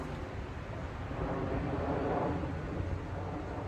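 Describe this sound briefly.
Outdoor ambience dominated by wind on the microphone: a steady low rumble, with a few slow swells of sound rising and fading.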